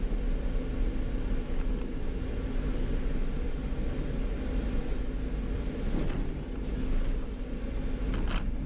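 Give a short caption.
Iveco CityClass city bus's Cursor natural-gas (CNG) engine and tyres, heard from the driver's cab while driving: a steady low rumble.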